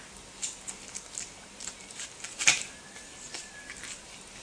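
A cat chewing and biting kernels off a hand-held cob of corn: scattered small crunches and clicks, with one louder crunch about two seconds in.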